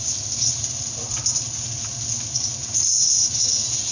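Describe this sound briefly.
Chicken thigh and carrot sticks sizzling in a frying pan, a steady crackly hiss over the low hum of a kitchen range hood fan.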